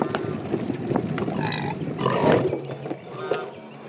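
Farm animals calling: a few short pitched cries, the strongest about one and a half seconds in, with another near the end. Sharp knocks and rattles come in between.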